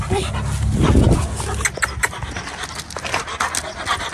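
A Doberman panting in short rhythmic breaths, with two or three sharp clicks about two seconds in.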